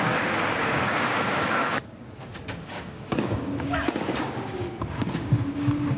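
Crowd applause for about two seconds, cut off suddenly, then a tennis rally: sharp hits of racket strings on the ball a second or so apart, the loudest just over a second after the cut, with lighter ball bounces on the clay between them.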